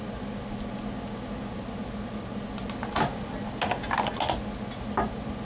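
A few quiet computer-keyboard keystrokes, scattered irregularly over about two and a half seconds starting midway, over a faint steady low hum.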